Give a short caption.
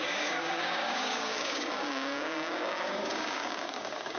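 Subaru Impreza rally car's engine revving up and down, its pitch rising and falling as it is driven hard around a tight cone course, with tyre noise underneath.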